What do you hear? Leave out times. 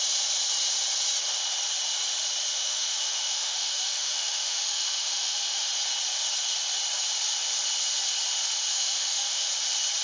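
Sawmill band saw running and ripping a long wooden plank lengthwise, a loud steady hissing rush that swells and eases a few times as the board is pushed through the blade.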